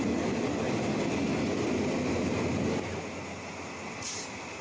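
Express train's blue passenger coaches rolling past on the rails: a steady rumble of wheels on track. The level drops suddenly about three seconds in, and a short high hiss comes about a second later.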